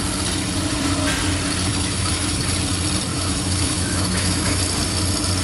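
Belt-driven wood lathe running with a steady hum while a long hand-held turning tool cuts into the spinning wooden piece, adding a continuous rough hiss of cutting.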